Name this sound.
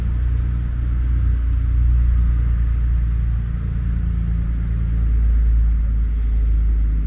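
rumble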